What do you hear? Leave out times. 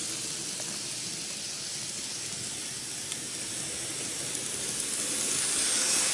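N-gauge model trains running on KATO Unitrack: a steady hiss of small wheels and motors on the rails.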